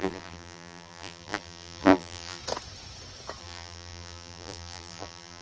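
A few separate knocks and clunks of a Honda walk-behind mower being handled and shifted, with its wheel off. The loudest knock comes about two seconds in.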